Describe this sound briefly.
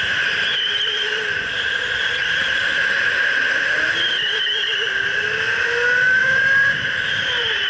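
Electric go-kart motor whining at speed, its pitch rising as the kart accelerates and falling back as it slows, over and over, over a steady whine and hiss from the karting.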